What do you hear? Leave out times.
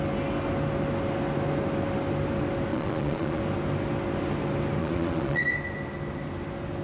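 Stationary Renfe Cercanías series 465 (Civia) electric train at an underground platform: a steady hum from its equipment.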